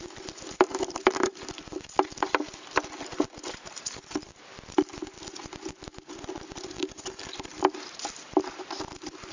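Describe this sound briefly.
Bristles of a flat polypropylene broom crackling and rustling under gloved hands as copper wire is threaded through them in rows to straighten the bent head, a dense run of small irregular clicks over a steady low hum.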